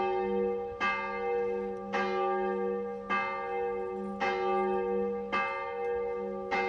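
Church bell in the detached bell tower of Østerlars round church tolling steadily, struck about once a second, eight strokes in all. Each stroke rings on into the next over a steady low hum.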